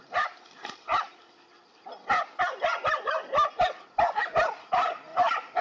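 A pack of dogs barking at a king cobra they have cornered: three barks about half a second in, then a fast, continuous run of barks, about four a second.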